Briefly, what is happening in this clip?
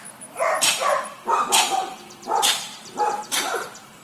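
Miniature dachshund puppy barking and yipping in short, sharp barks.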